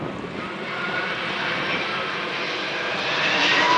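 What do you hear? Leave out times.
Airbus A380 four-engine jet airliner flying low overhead.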